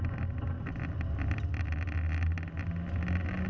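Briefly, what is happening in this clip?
2001 Mazda Miata's 1.8-litre four-cylinder engine heard from inside the open cockpit, driven hard through an autocross run.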